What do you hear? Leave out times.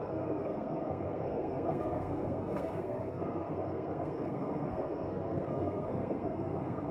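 Steady road and engine noise heard from inside a vehicle's cab while it cruises along a motorway, an even rumble with a faint steady whine above it.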